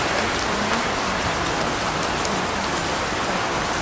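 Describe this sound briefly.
Steady rain falling, an even unbroken hiss with scattered small drop ticks.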